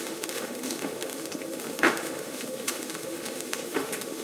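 Food sizzling on a hot grill pan over a portable gas stove: a steady frying hiss with many small crackles, and one louder click about two seconds in.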